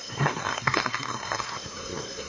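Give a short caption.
Steady high-pitched insect drone, such as cicadas.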